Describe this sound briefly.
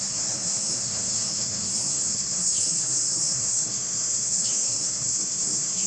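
Steady, high-pitched insect chorus, unbroken throughout, over a low steady hum.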